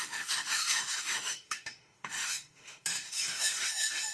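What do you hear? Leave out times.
Flat steel spatula scraping back and forth across an oiled iron tawa, spreading the oil. It comes in several long stretches of strokes with short breaks between them.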